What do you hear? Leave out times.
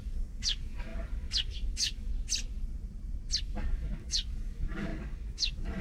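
Eurasian tree sparrows chirping: about a dozen short, sharp chirps at irregular intervals, each dropping quickly in pitch, some coming in quick pairs.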